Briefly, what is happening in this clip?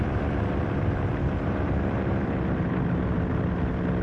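Paramotor engine and propeller running steadily in flight, heard close up from the pilot's harness.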